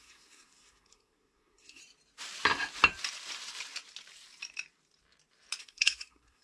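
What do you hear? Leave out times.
Rubbing and scraping against wood by hand, a long steady stretch of it.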